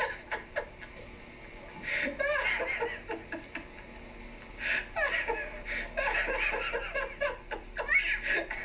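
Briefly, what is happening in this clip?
Two young children laughing, giggling and squealing in short, repeated high-pitched bursts.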